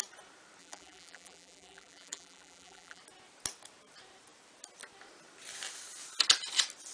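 Small pointed parchment-craft scissors snipping the parchment between pierced holes: single sharp clicks about every second. About five seconds in, a louder rustling stretch with a quick cluster of clicks as the parchment sheet is moved.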